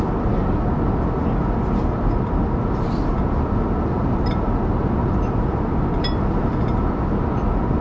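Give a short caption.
Steady vehicle noise.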